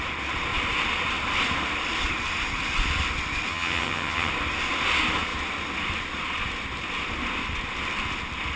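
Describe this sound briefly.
Mountain bike riding down a dirt singletrack: wind rushing over the action camera's microphone and tyres rolling on the dirt, with a few sharp knocks as the bike hits bumps.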